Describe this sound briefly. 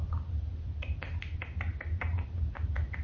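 Long fingernails scratching and rubbing through a small dog's fur around its head and ears, heard as a faint run of quick clicks and scratches.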